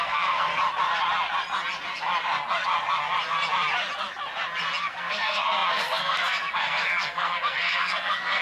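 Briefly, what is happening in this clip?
A flock of domestic geese, Toulouse geese among them, honking continuously, with many calls overlapping.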